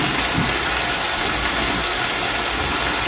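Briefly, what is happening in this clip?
Pork belly sizzling on a round grill pan over a portable gas burner: a steady, spitting hiss of frying fat. A few sharp clicks of tongs and scissors against the pan stand out.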